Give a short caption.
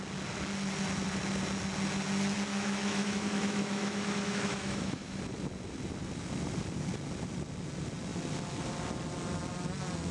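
Gaui 330X quadcopter's brushless motors and propellers whining steadily, heard from the camera mounted on board. The pitch dips and rises at times as the throttle and yaw change, over a steady rush of prop wash.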